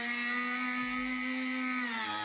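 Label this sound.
rotary tool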